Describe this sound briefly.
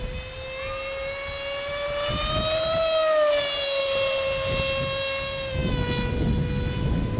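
The electric motor and pusher propeller of a Multiplex FunJet RC jet whine as it flies past.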